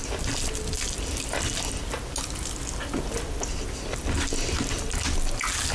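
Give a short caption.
Close-miked chewing and biting of mutton biryani and chicken curry eaten by hand.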